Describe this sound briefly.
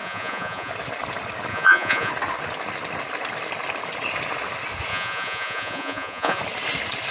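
Chicken pieces in masala gravy sizzling and simmering in a steel kadai, a steady hiss, while a metal spatula stirs and scrapes against the pan with scattered clinks.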